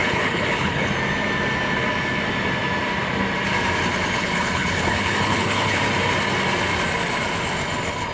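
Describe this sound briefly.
On board a 2001 MCI D4000 coach: its Detroit Diesel Series 60 diesel engine and drivetrain run steadily.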